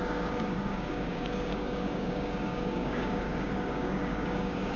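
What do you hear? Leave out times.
Irisbus Cristalis ETB12 electric trolleybus standing still with its equipment running: a steady hum carrying a constant tone.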